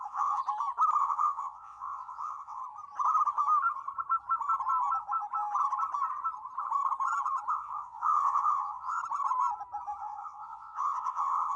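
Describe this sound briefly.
Several zebra doves cooing at once, their rapid staccato coos overlapping into a near-continuous chorus.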